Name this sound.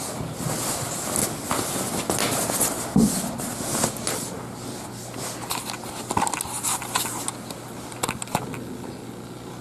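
rustling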